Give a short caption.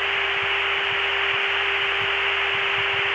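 Steady radio static hiss with a constant hum tone underneath, unchanging throughout: an open radio channel with no transmission.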